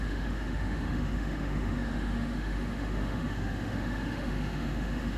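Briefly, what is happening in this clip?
Siemens Desiro Class 350 electric multiple unit pulling out of a station.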